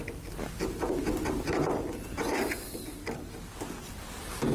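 A hand tool turning a screw out of the rusty steel door: short metal scraping and grinding strokes about once a second. The screw comes out easily, since the lock area has been oiled.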